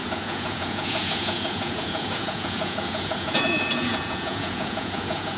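Thick ridge gourd and poppy-seed paste simmering in a metal kadai, a steady hiss of fine rapid pops. A metal spoon stirs it and clinks against the pan once about three seconds in.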